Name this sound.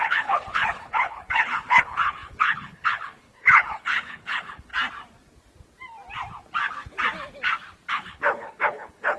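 dog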